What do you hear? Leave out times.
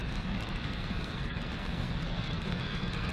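Falcon 9 first stage's nine Merlin engines firing during ascent: a steady, dense rocket rumble, heaviest in the low end, that holds even throughout.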